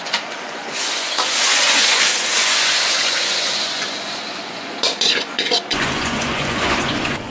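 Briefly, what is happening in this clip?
Food frying and sizzling in a hot pan.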